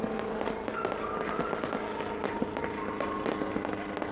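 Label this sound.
fireworks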